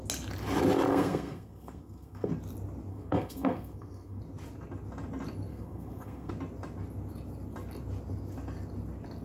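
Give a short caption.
Tableware handled on a wooden table.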